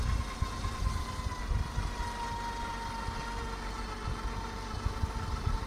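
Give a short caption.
Electric winch motor whining at a steady pitch that sags slightly as it takes up the load, over a low wind rumble.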